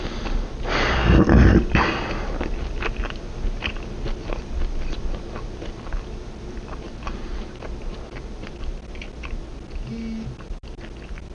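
A person chewing a mouthful of pizza with closed lips, with small crunching clicks. The chewing is loudest about a second or two in and then grows quieter and more sparse.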